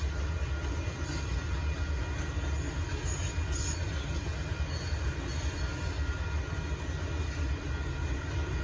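Union Pacific freight train of boxcars rolling past, a steady heavy rumble of wheels on the rails with faint, steady high-pitched tones above it.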